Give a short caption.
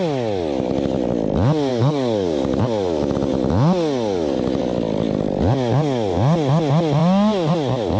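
Top-handle chainsaw revving hard, the throttle let off and squeezed again over and over, with stretches held at full speed in between.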